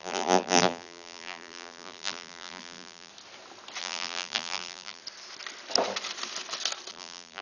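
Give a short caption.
Handling noise in a rat cage: a plate being put in and set down on shredded-newspaper bedding.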